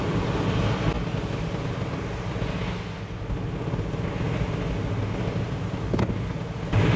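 Wind on the microphone over the wash of beach surf, with a single short click about six seconds in.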